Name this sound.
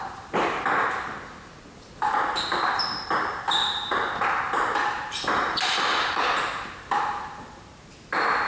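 table tennis ball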